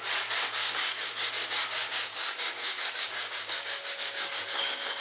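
Sandpaper on a hand-held sanding block rubbed quickly back and forth over the primed fuselage of a model jet, a steady rasping at about five strokes a second.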